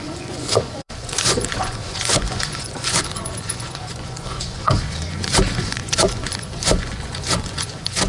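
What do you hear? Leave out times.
Kitchen knife chopping green onions on a thick round wooden chopping block.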